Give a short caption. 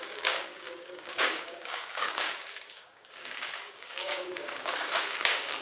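A thin plastic courier mailer bag crinkling and rustling in irregular bursts as it is cut open with scissors and pulled apart.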